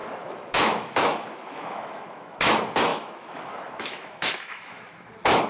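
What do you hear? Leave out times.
Gunfire on an outdoor shooting range, including a handgun firing close by.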